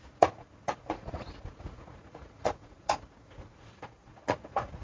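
Sharp plastic clicks and knocks, about seven in all, spread through the few seconds, as the plastic board cover of a washing machine's control panel is unclipped and lifted off.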